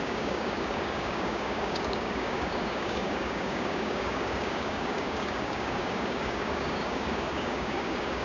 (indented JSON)
{
  "title": "太麻里鄉金崙溪, Taitung County - stream sound",
  "date": "2018-04-01 16:38:00",
  "description": "stream sound, On the river bank, Bird call\nZoom H2n MS+XY",
  "latitude": "22.53",
  "longitude": "120.94",
  "altitude": "40",
  "timezone": "Asia/Taipei"
}